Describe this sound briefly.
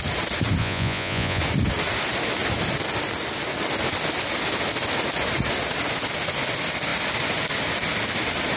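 Heavy rain pouring down steadily in a downpour.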